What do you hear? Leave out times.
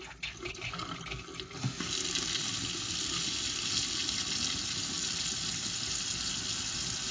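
Water running from a Moen single-handle kitchen faucet's spout into a stainless steel sink, a steady splashing rush.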